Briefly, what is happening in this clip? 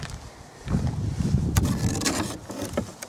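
Broken shale slabs shifting in a plastic bucket as they are rummaged through, with rough scraping and a few sharp clicks of stone on stone.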